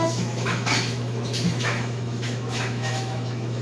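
Hands patting and squeezing raw ground meat into a ball, a soft wet slap about once a second, over a steady low hum. A brief high whine sounds at the very start.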